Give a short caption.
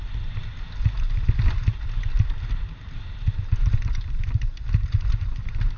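Cross-country mountain bike ridden fast down a dirt singletrack: wind buffeting the rider's camera microphone in an uneven low rumble, with tyre noise and the bike's rattle and clatter over rough ground.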